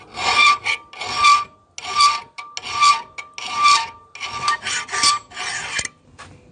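Hand file rasping across the steel jaw of an old rusted wrench clamped in a vise. It goes in about eight even strokes, a little under one a second, each with a faint metallic ring, and the filing stops shortly before the end.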